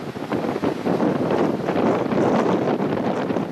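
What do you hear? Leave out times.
Wind blowing across the microphone, rising and falling in gusts.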